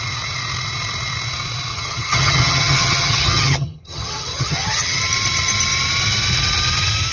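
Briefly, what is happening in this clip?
Electric drill driving a quarter-inch bit into a 4L80E transmission pump half, enlarging a hole.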